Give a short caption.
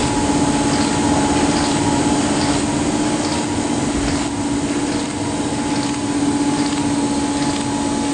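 Automatic paper folding machine running: a steady hum and airy hiss from its motors, air pump and rollers.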